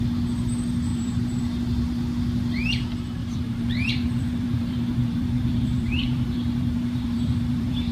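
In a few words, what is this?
flycatcher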